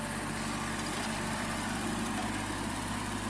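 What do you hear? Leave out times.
2001 New Holland TC18 compact tractor's three-cylinder diesel engine running as the tractor drives and works its front loader.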